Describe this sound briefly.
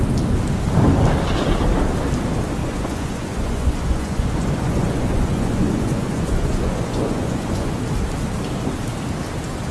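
Thunderstorm ambience.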